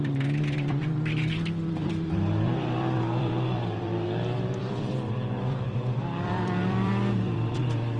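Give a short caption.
Several folk-race cars' engines working hard on a dirt circuit, more than one heard at once, the revs climbing and dropping again and again as the drivers accelerate, shift and lift off for the bends.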